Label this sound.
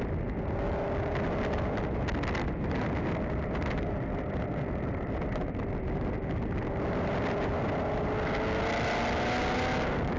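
car exhaust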